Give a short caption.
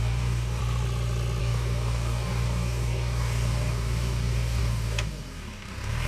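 JCB backhoe loader's diesel engine running at a steady pitch as the machine drives and levels soil with its front bucket.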